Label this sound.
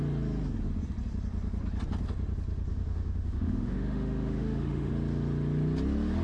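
UTV engine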